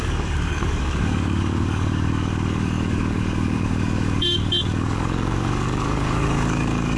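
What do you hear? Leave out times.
Harley-Davidson Forty-Eight's air-cooled V-twin running through a Screaming Eagle slip-on exhaust at low road speed, its note rising a few times as the throttle is opened.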